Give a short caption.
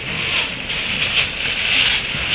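Donkeys feeding at hay piles.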